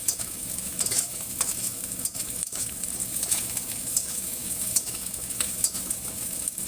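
Shallots, garlic, lemongrass and kaffir lime leaves sizzling in hot oil in a stainless steel wok, stirred with a metal fork that makes frequent light clicks and scrapes against the pan.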